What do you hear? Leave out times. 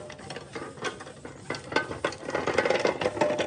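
Hand tools working on metal tractor parts, with rapid, irregular clicking and rattling.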